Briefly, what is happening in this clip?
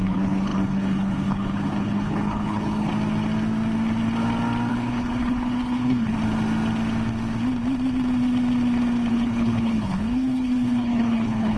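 2005 Kawasaki ZX-10R's inline-four engine through a DanMoto racing exhaust, run hard on track.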